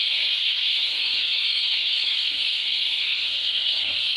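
Chicken steaks sizzling steadily in hot oil in a frying pan.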